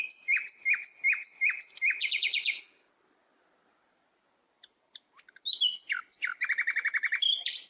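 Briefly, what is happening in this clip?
A songbird singing two phrases, each a run of repeated high notes that ends in a fast trill.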